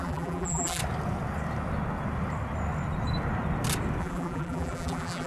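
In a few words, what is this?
camera shutter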